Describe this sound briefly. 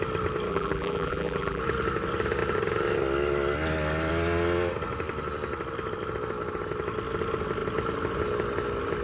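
Motorcycle engine running under way, heard from on the moving bike.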